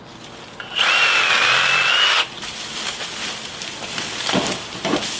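Handheld cordless power tool running in one burst of about a second and a half, a steady high whine over a rush of noise, then stopping. Faint rustling of brush follows.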